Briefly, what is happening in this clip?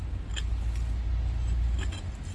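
Small metal hand trowel digging into mulch and soil.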